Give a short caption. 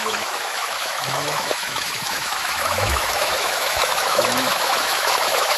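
Stream water rushing over rocks at a waterfall.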